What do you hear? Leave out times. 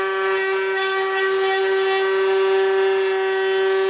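CNC router spindle running at high speed while a 6 mm end mill mills aluminium plate: a loud, steady whine with many overtones over a light cutting hiss.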